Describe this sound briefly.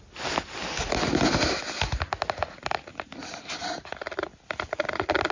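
Close rustling and scraping handling noise.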